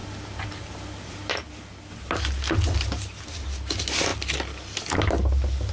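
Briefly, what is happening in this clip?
Light clicks and taps of plastic and metal as a Husqvarna 44 chainsaw is handled during disassembly.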